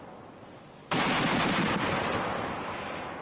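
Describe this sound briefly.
Browning M2 .50 caliber heavy machine gun firing armor-piercing incendiary tracer rounds.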